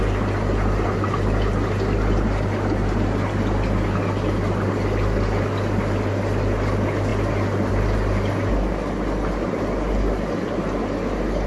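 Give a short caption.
Aquarium filters and water pumps running across rows of display tanks.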